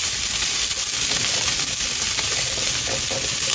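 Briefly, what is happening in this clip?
Chicken drumsticks sizzling on the grate over hot charcoal.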